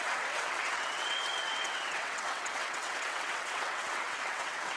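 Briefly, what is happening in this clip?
Audience applauding.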